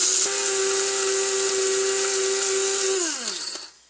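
Electric blade spice grinder running, with its lid held down, grinding roasted whole spices into a masala powder. The motor whines steadily, then is released a little after three seconds in and falls in pitch as the blade spins down, with a few small clicks near the end.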